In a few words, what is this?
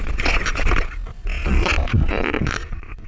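camera handling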